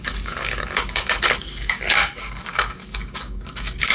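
Plastic and cardboard lure packaging being handled: irregular crinkles and sharp clicks as a boxed crankbait is turned over and worked open.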